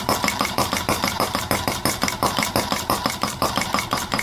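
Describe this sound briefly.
Stirlingkit Benz R18 model single-cylinder gasoline engine running.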